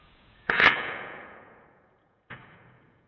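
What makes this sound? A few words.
air rifle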